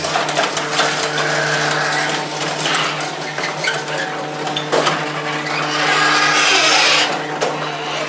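Electric garage door opener running, its motor humming steadily as it raises a sectional garage door, with a few clicks and knocks from the door along the way.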